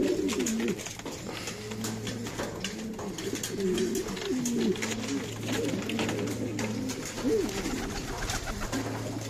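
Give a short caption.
Several Buchón Valenciano pouter pigeons cooing, with wavering calls overlapping one another all the way through, over a steady low hum.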